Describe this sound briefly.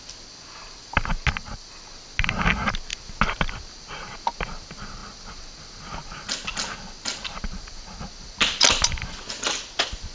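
Sporadic paintball fire: single sharp cracks scattered through.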